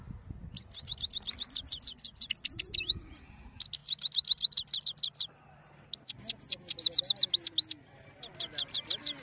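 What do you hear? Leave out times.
Himalayan goldfinch singing.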